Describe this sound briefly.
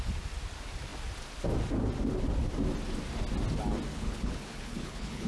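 Heavy rain falling steadily during a thunderstorm, with thunder rumbling.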